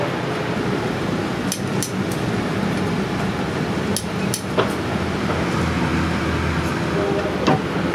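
Sharp metallic clicks and clinks, about eight in all and in small groups, from lead-alloy battery grid plates being stacked, snipped with tin snips and knocked square on a block.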